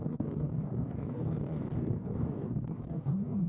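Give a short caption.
Wind rushing over the microphone of a Honda CB500 parallel-twin motorcycle under way, with the engine running steadily underneath.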